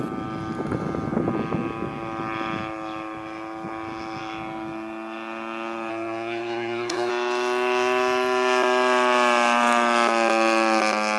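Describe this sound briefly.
DLE 20RA single-cylinder two-stroke gas engine and propeller of a 78-inch Tiger Moth model biplane, running in flight.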